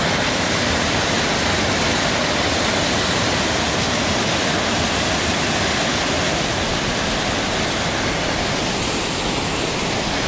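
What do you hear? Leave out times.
Waterfall pouring down a steep rock slab: a steady, unbroken rush of falling water.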